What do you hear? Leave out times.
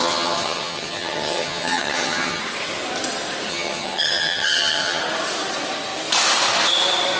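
Badminton doubles rally in an echoing sports hall: irregular sharp racket strikes on the shuttlecock and thuds of shoes on the court, mixed with players' shouts and voices.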